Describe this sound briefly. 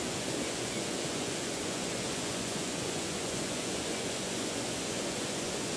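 Mountain river running, a steady even rush of water.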